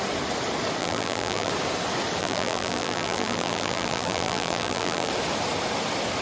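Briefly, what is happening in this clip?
Creek water rushing steadily over a shallow rocky riffle.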